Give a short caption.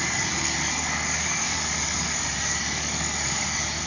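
Diesel engine of a Komatsu hydraulic excavator running steadily under load as it digs soil and loads a dump truck, with the truck's engine idling alongside. A few sharp knocks stand out.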